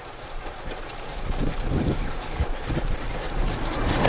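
A car approaching along the street, its engine and tyre noise growing steadily louder, with wind buffeting the microphone in irregular low thumps.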